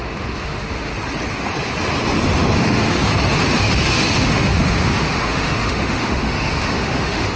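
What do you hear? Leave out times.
Small sea waves washing against shoreline rocks in a steady hiss that swells and ebbs a few times.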